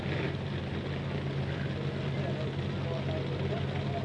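Pickup truck engines idling at the start line, a steady low hum.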